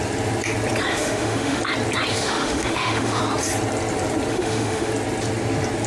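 Steady kitchen background: an even hiss over a low hum, from a fan running and food cooking on the stove, with a sharp click less than half a second in.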